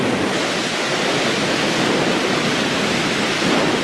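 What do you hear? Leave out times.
Wind-driven river waves splashing against a stone-armoured shoreline in strong wind: a loud, steady rushing hiss of water and wind.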